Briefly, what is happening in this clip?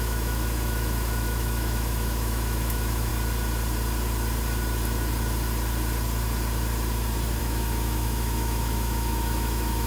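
Steady hum and hiss of running machinery, with a faint high whine held throughout.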